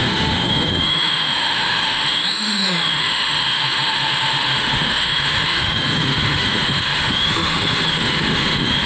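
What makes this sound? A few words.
drone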